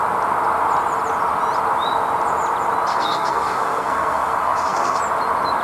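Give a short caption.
A tit singing.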